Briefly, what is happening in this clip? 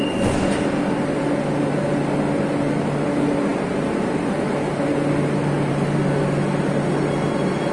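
Madrid Metro train noise: a steady mechanical hum with a high thin whine.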